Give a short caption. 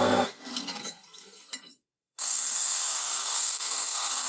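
An electric power tool's motor running at a steady speed.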